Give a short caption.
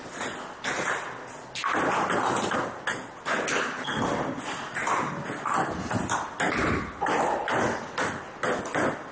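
Table tennis ball clicking back and forth off the bats and the table in a fast rally, one player's penhold bat faced with long-pips rubber.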